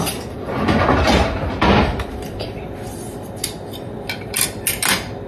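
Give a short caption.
Kitchen utensils clinking and knocking.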